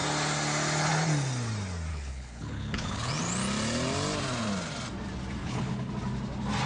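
Off-road competition 4WD engines revving across quick cuts. One holds steady and then drops away, another revs up and back down in the middle, and one picks up again near the end. A thin rising whistle sounds briefly about two and a half seconds in.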